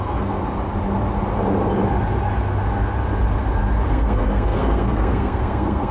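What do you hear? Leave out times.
Sotetsu 12000 series electric train running between stations, heard from inside a passenger car: a steady rumble of wheels on rail with a low hum, and a few single knocks as the wheels pass over rail joints.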